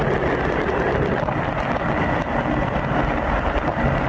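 Speedboat engine running steadily while under way, with wind rushing over the microphone.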